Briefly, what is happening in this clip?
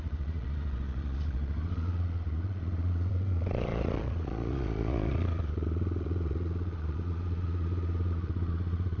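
Motorcycle engine running steadily as the bike is ridden.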